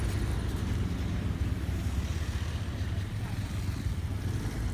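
Steady low rumble of road traffic heard while moving along a street, with a bus passing close alongside near the start and motorcycles going by.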